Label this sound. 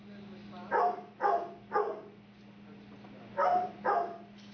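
dog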